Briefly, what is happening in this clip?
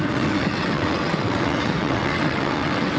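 Intermodal freight train's double-stack container cars and trailer flatcars rolling past close by: a steady wheel-on-rail rumble with the clacking of wheels on the track.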